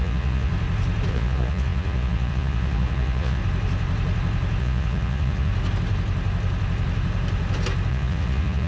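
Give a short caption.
Tow truck engine idling steadily, a low even rumble, with a few light clicks or knocks over it.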